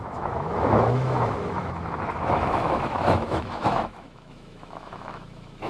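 A Ford Focus hatchback driving up over gravel and pulling to a stop, engine running and tyres crunching on the stones. The noise swells in the first second and falls away about four seconds in.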